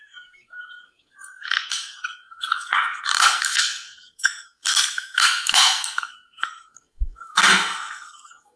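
About a dozen sharp clicks and knocks at irregular spacing, starting about one and a half seconds in. The last one, near the end, is longer and fuller than the rest.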